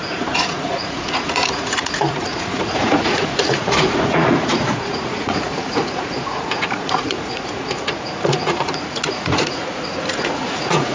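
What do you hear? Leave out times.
Irregular clicks, knocks and rubbing as a hand handles the capacitors, wiring and transformer inside an open amplifier chassis, with a faint steady high whine underneath.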